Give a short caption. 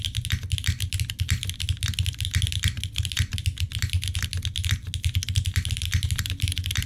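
Continuous typing on a cruelworld CW88 mechanical keyboard with lubed Cherry MX Black linear switches, a polycarbonate plate, gasket mounting and GMK keycaps: a dense, steady stream of keystrokes.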